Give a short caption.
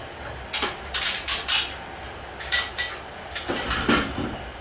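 Irregular sharp knocks and light metallic clatter of footsteps and handling on an aluminium ladder.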